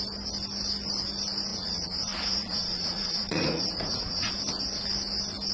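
Crickets chirping in a steady, high-pitched trill, with a sharp click about three and a half seconds in.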